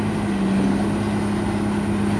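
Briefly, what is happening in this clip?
Heavy diesel machinery of a stone-piling rig running steadily with a strong, even hum.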